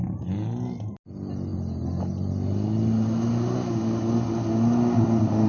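Suzuki Vitara 4x4 engines working through mud. One runs close by at first; after a cut about a second in, another pulls steadily under load up a rutted trail, growing louder as it comes closer.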